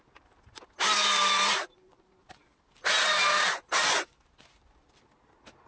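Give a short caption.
Stihl MSA 220 battery chainsaw run in four short bursts.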